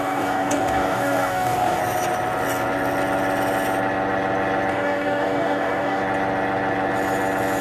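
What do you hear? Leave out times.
Wood lathe running with a steady hum while a hand-held turning chisel cuts a large spinning wooden pestle blank, scraping against the wood.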